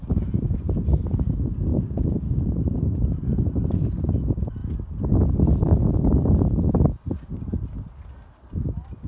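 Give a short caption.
Wind buffeting the microphone.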